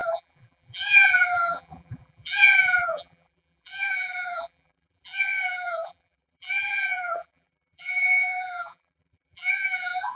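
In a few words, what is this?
cat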